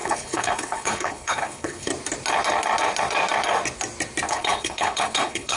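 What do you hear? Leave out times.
A fork beating eggs in a small glass bowl.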